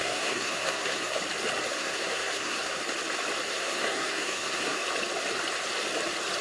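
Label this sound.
running water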